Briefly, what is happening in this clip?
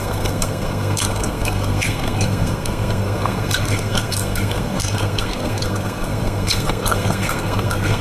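Close-miked eating of sea snails in sauce: wet sucking, smacking and chewing, with many short sharp clicks throughout, over a steady low hum.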